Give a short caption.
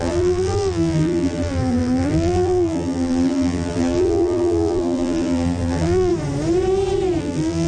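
ImpulseRC Alien race quadcopter's brushless motors and propellers whining, heard from the onboard camera.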